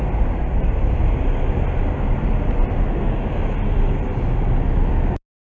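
Steady road traffic noise, a continuous low rumble from cars around a roundabout, cutting off suddenly about a second before the end.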